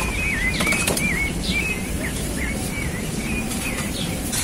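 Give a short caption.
Small birds chirping over and over in short wiggly notes, over a steady low outdoor rumble. Occasional sharp knocks from a hoe working the dry soil.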